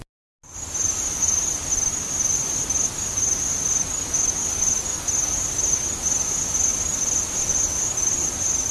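Crickets chirring: a steady, high-pitched, finely pulsing trill over a low background hiss. It starts about half a second in, after a brief drop to silence.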